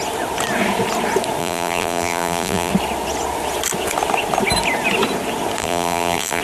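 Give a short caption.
Male lions feeding on a buffalo carcass: scattered sharp cracks and crunches as they chew and tear at flesh and bone.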